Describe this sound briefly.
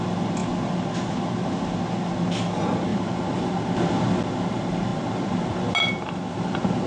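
Steady low hum of a kitchen appliance throughout.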